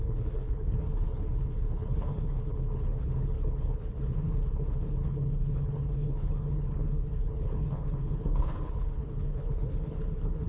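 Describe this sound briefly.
Electric S-Bahn train running, heard from inside the carriage: a steady rumble of wheels on track with a constant hum over it. A few sharp clicks come through.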